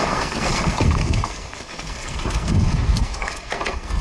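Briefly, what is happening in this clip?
Mountain bike descending forest singletrack: tyres rolling over dirt and dry leaf litter, with sharp clicks and knocks as the bike rattles over bumps, and a low wind rumble on the microphone.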